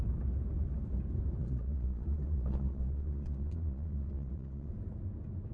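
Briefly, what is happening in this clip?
Honda Brio being driven, heard from inside the cabin: a steady low rumble of engine and road noise. A few brief clicks sound now and then.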